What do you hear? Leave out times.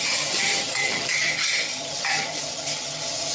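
Metal spatula scraping and clanking against a wok as Maggi goreng noodles are stir-fried, with many quick knocks over a steady sizzle. A steady low hum runs underneath.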